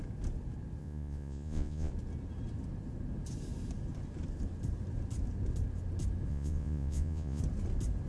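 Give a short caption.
Mitsubishi Colt driving, heard from inside the cabin: steady engine and road rumble, with frequent short clicks over it.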